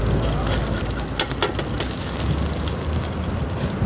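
Thin lemon sole fillets sizzling on a hot griddle pan, a steady hiss, with two sharp clicks close together about one and a half seconds in.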